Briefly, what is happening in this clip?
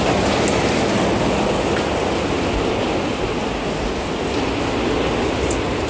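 Steady hiss of rain and small hail falling outside.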